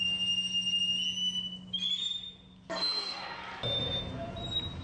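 Orchestra bells (glockenspiel) playing very high ringing notes, the pitch stepping upward, a short pause, then a still higher note. From about three and a half seconds in, a violin plays a very high sustained note as its try at the highest pitch.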